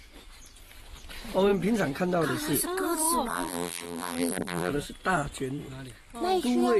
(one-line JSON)
{"title": "草楠濕地, 桃米里, Nantou County - Professor of ecology tour", "date": "2016-03-26 09:13:00", "description": "in the wetlands, Bird sounds, Professor of ecology tour", "latitude": "23.95", "longitude": "120.91", "altitude": "591", "timezone": "Asia/Taipei"}